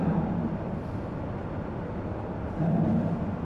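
Steady low background rumble of a lecture room during a pause in the talk, with a short stretch of a man's indistinct voice about two and a half seconds in.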